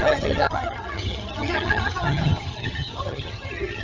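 Several people chattering at once as a group walks along, over a steady hiss.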